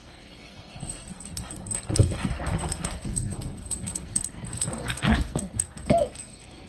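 Dogs playing roughly at close range: scuffling and short dog noises, with a brief yip about five and a half seconds in.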